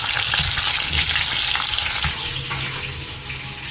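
Anchovies on toothpicks sizzling in hot oil in a frying pan, with light clicks of the turning utensils against the pan. A bit over two seconds in the sizzle cuts off abruptly, leaving a quieter hiss.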